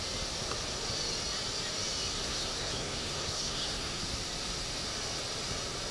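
Steady high-pitched hiss of an outdoor summer garden, with faint wavering high tones about one and three seconds in.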